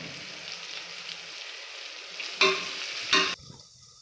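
Onions, green chillies and whole spices sizzling in hot oil in an aluminium pressure cooker, with two loud stirring strokes about two and a half and three and a quarter seconds in. The sizzle cuts off suddenly just before the end.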